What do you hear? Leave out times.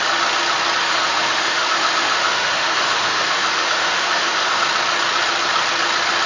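Steady, unchanging engine-idle noise: a hiss with a faint even hum. It is the 2012 Chevy Equinox's four-cylinder Ecotec engine idling while its ignition is being scoped.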